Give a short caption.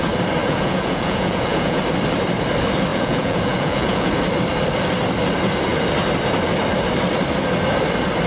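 Empty iron ore hopper wagons on a 3'6" narrow-gauge line rolling past, giving a steady wheel-on-rail noise with a faint steady high ring over it.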